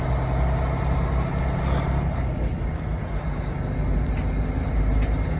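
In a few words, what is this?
truck engine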